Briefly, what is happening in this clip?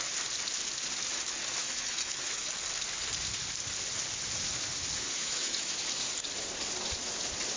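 Hailstorm: hailstones and rain pelting down in a dense, steady downpour.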